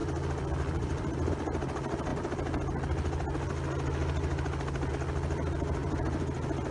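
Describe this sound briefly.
Small two-bladed helicopter hovering low overhead: a steady engine drone under the rapid, even chop of the main rotor blades.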